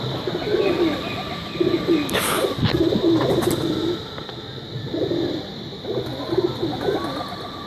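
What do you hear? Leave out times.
Domestic pigeons cooing over and over, low and wavering.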